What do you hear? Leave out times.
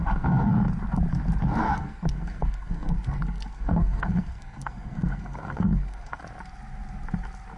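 Underwater sound picked up by an action camera during a spearfishing dive: water sloshing and rushing around the camera housing in irregular surges as the diver swims, with scattered clicks and knocks from handling the gear.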